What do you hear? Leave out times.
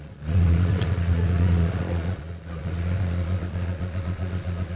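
Ford F-series pickup truck engine under load dragging a chicken coop.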